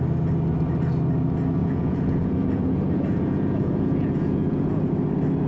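Vehicle engine running steadily under load with road noise, heard from inside the moving vehicle as it drives a mountain road.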